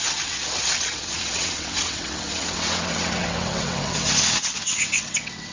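Dry leaf litter rustling and crackling as a macaque moves and forages through it, with a cluster of sharp crackles near the end. A low hum runs underneath for about two seconds in the middle.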